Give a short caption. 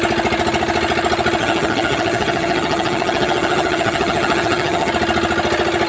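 Fishing bangka's engine running steadily under way, with a fast, even beat that holds without change.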